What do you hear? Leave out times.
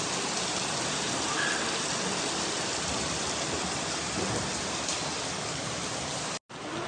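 Heavy rain falling, a dense, steady hiss of water on surfaces.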